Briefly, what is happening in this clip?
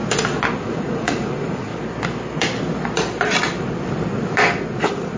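A spatula knocking and scraping against a nonstick frying pan as diced potatoes are stirred in oil: irregular clicks and knocks.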